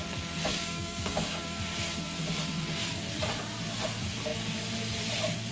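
Chicken, tasso and andouille sausage sizzling in hot oil in a cast-iron skillet while a wooden spatula stirs and scrapes them around the pan with small irregular clicks. The already-cooked tasso and andouille are being browned to release their oils.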